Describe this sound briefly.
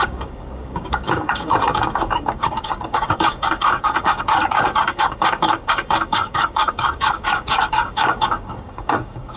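Scratching and small metallic clicks of a thin steel bicycle cable and its fittings being handled and fastened by hand at an outboard motor's steering plate.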